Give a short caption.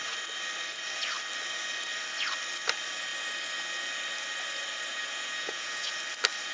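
Painter's tape being pulled and pressed onto a steel cleaver blade.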